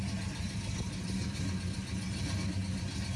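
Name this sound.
car engine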